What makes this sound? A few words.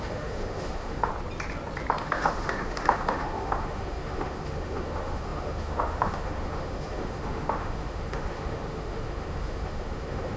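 bowls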